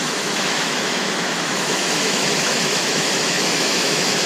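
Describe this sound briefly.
Water pouring over a small dam's spillway into a pool.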